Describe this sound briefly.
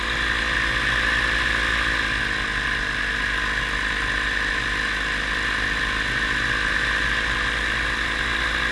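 Paramotor engine and propeller running steadily in flight.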